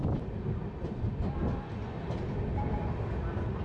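Passenger train running on the rails, heard from an open coach doorway as it rolls into a station: a steady rumble with rail clatter, and faint thin squealing tones coming in from about halfway through.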